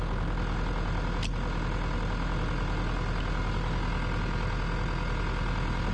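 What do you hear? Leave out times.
Electric fuel transfer pump on a slip tank running steadily while diesel is pumped into a skid steer.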